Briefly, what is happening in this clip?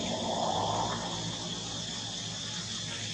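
Steady outdoor insect chorus, a continuous high-pitched buzzing trill that holds unchanged throughout.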